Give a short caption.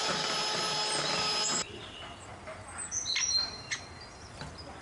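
Electric mixer whipping Italian meringue.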